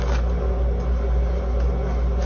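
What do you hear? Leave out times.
Paperback book pages being handled and leafed through: soft paper rustles and light ticks scattered over a steady low mechanical hum.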